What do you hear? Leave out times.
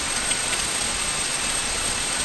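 A telephone intercom station's sounder beeping as the station is signalled: the dial-select board decodes a touch-tone key and reverses the line polarity to that station.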